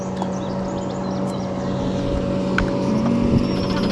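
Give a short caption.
A boat motor running with a steady hum.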